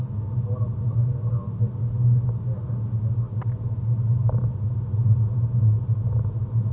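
Steady low road and tyre rumble heard inside the cabin of a BMW i3 electric car driving along a highway.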